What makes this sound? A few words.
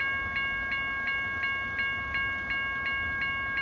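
railroad bell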